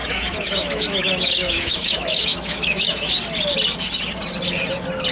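A caged flock of budgerigars chattering and chirping all at once: a constant tangle of many quick, overlapping high chirps and squawks.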